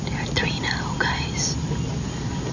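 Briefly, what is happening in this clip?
A person whispering faintly in two short stretches.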